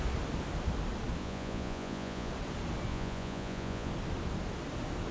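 Strong wind rushing steadily through trees and brush: an even hiss, with less of the low microphone buffeting than in the surrounding gusts.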